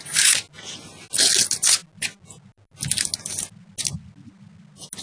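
Crumpled aluminium foil crinkling in several short bursts as a cardboard piece is handled and slid across it.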